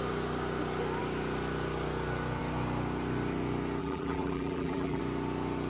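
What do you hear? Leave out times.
Portable generator's engine running steadily, its pitch wavering slightly now and then.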